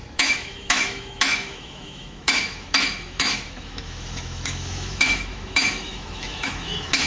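Sharp metal-on-metal taps of a steel open-end spanner on the ends of gearbox shafts, about two a second, each with a short ring. The taps are louder in the first half and lighter later.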